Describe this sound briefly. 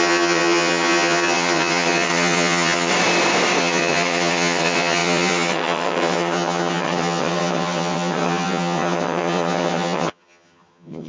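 A boat's outboard motor running at a steady speed.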